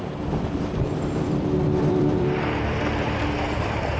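Pickup truck driving on a gravel road: engine running with tyre noise on the gravel. The gravel hiss gets louder about two and a half seconds in.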